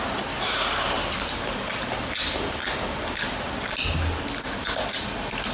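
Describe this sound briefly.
A child chewing a mouthful of kimchi fried rice close to the microphone.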